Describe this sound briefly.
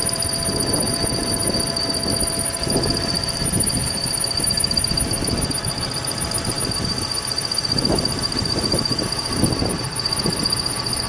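Vertical milling machine cutting a keyway into a metal shaft with an end mill under coolant: the machine runs with a steady high-pitched whine.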